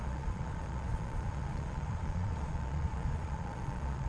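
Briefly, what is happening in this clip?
Steady mechanical hum and hiss with a thin, high, unchanging tone running through it, like a fan or motor running; it stays level throughout.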